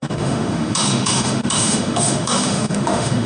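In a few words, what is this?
kitchen utensils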